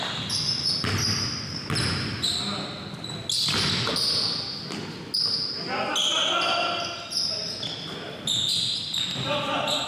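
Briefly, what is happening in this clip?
Basketball game in a gymnasium: a basketball bouncing on the hardwood floor amid players' indistinct shouts and calls, all echoing in the large hall.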